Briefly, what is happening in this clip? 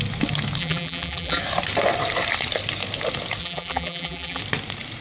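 Chicken 65 deep-frying in hot oil: a steady sizzle dotted with many small sharp pops and crackles.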